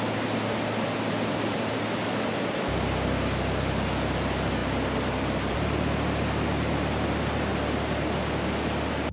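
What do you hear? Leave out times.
Steady rushing of a fast mountain stream's rapids, whitewater pouring over and around boulders, with two momentary dropouts where shots are joined.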